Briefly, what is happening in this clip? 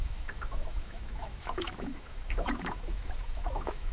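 Small waves lapping and slapping irregularly against a boat's hull, over a steady low rumble.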